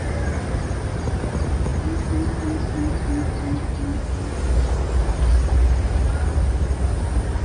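Outdoor wind rumbling on the microphone, stronger from about halfway through. A bird calls a run of about six short, low hooting notes in the middle.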